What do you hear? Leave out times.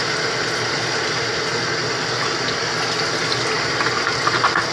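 Bathroom faucet running steadily into a sink while a makeup brush is rinsed under the stream.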